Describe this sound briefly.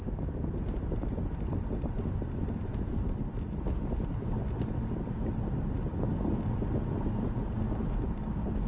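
A car being driven on a city road, heard from inside: a steady low rumble of tyres on the road and the engine, with no sudden events.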